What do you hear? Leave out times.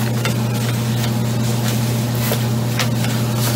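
Hands working a rabbit hide onto a taxidermy mannequin: faint rustles and scattered small ticks, over a steady low hum.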